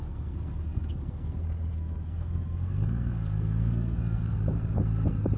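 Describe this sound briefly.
A 2008 Honda Gold Wing's flat-six engine running at low road speed.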